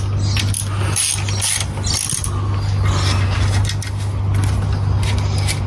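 Ratchet wrench clicking in short strokes as it turns bolts that draw the cylinder liners of a John Deere 2010 diesel down into the block. Four quick bursts come in the first couple of seconds, then a few lone clicks, over a steady low hum.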